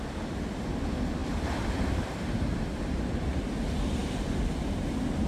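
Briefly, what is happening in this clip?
Heavy surf breaking on a sandy beach.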